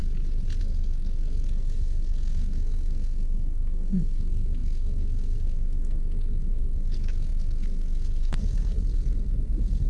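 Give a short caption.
Steady low rumble of a car idling, heard from inside the cabin, with a few faint clicks from handling and eating food.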